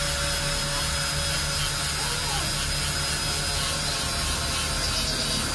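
A small handheld power tool running steadily: an even whirring noise with a thin, steady high tone over it.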